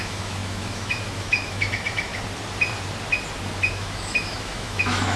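A small bird repeating a short, high chirp about twice a second, with a quick run of chirps about one and a half seconds in. A brief rustling noise comes near the end.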